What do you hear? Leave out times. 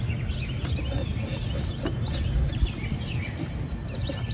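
Outdoor ambience: small birds chirping, many short high chirps one after another, over a low steady background rumble.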